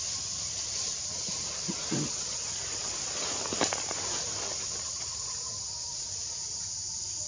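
Steady high-pitched drone of forest insects. A brief low sound comes about two seconds in, and a short cluster of clicks about a second and a half later.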